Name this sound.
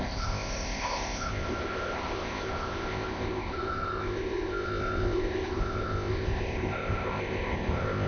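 backup alarm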